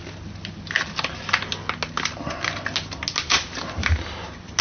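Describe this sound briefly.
Clear plastic parts bag crinkling as it is opened and handled, an irregular run of small crackles.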